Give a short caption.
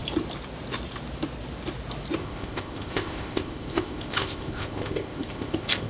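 A person chewing food faintly close to the microphone, with scattered small wet mouth clicks.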